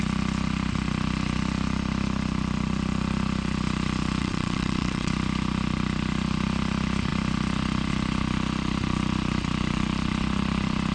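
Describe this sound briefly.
An engine running steadily at a constant speed, with no change in pitch.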